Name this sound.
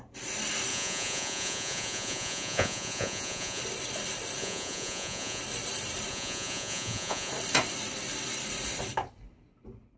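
water tap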